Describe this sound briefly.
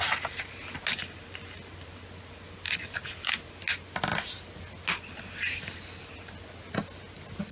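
A square sheet of origami paper being handled and folded: rustles and slides of paper on the table, with short crisp clicks and crackles as folds are pressed and creased, in a few busy spells.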